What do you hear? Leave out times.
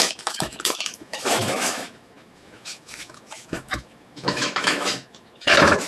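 Plastic wrap and foil wrapper of a Panini Obsidian soccer card box being torn open and crinkled by hand, in irregular rustling bursts.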